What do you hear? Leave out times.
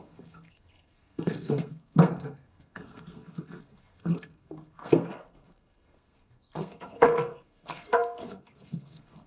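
Dry twigs and sticks crunching, rustling and knocking as they are piled by hand into a metal box grill. The noise comes in uneven bursts, some with a brief metallic ring from the grill's steel sides.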